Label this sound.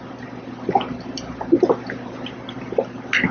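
swallowing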